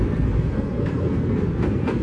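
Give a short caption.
A train rolling past: a steady, loud rumble of steel wheels on the rails, with the clickety-clack of wheels crossing rail joints.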